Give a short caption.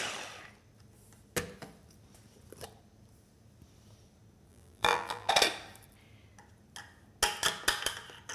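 Small press-top food chopper motor running at high speed on a strawberry yogurt mix.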